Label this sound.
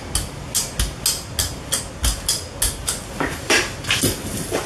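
brayer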